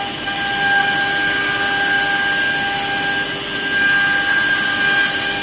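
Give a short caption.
CNC router spindle running at high speed while routing grooves into a veneered cabinet-door panel: a steady high whine over a rushing hiss, its tones swelling and fading as the bit cuts.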